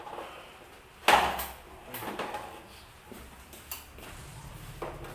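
Plastic fairing panels of a Honda Click 125i scooter being pried and pulled apart: one sharp snap about one and a half seconds in as a retaining clip lets go, then smaller clicks and knocks of the loosened plastic being handled.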